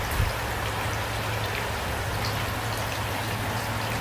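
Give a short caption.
Steady rain falling: an even hiss of many drops, with single drops standing out. A low hum comes and goes underneath, and there are a few short louder thuds now and then.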